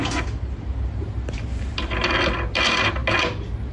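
3D-printed plastic drip head being slid onto the metal Z-axis arm of an Elegoo Saturn resin printer, rattling and scraping. There is a short burst at the start, then a longer cluster from about two seconds in, loudest near three seconds.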